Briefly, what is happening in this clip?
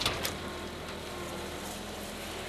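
A John Deere skid loader's diesel engine runs steadily, its pitch rising and falling as the grapple works.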